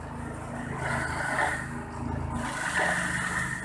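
Organic-waste shredder running steadily, with two louder spells of chopping noise, about a second in and again from about two and a half seconds, as vegetable leaves are fed in and shredded.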